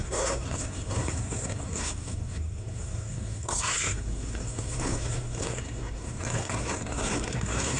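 A plate and utensil clattering and scraping on a tiled floor as cat food is served out, with one sharp, loud clatter about three and a half seconds in and small clinks and scrapes after it.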